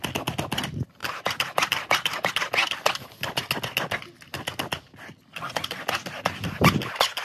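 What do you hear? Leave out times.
ChomChom pet-hair roller rolled back and forth over fabric couch upholstery.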